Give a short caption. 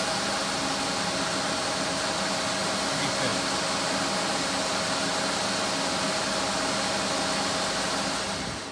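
Mori Seiki ZL-35 CNC lathe running with its chuck spinning: a steady machine hum under a rushing hiss.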